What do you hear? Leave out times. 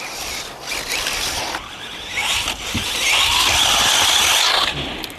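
Radio-controlled off-road cars driven on a dirt track, their motors whining high and rising and falling with the throttle.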